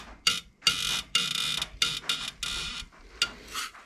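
Socket ratchet undoing the main case bolts of a Subaru engine block: a series of sharp ratcheting clicks, with longer runs of rapid clicking in the middle.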